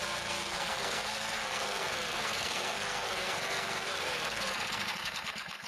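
1981 Toro Whirlwind push mower's single-cylinder engine running loud on gas sprayed from a can of gum-remover freeze spray into its air intake, its speed wavering up and down. Near the end the spraying stops and the engine slows until its firing strokes come one by one, and it dies.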